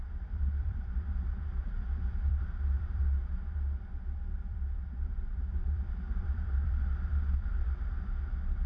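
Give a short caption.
Wind noise from the airflow over a paraglider in flight buffeting the action camera's microphone: a loud, uneven low rumble that swells and eases without a break.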